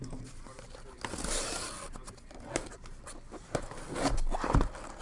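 Cardboard shipping case being handled and opened: scraping and rustling of cardboard with scattered knocks, several sharper ones toward the end.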